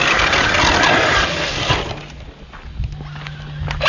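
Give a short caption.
Traxxas Slash 4x4 RC truck driving hard on loose dirt.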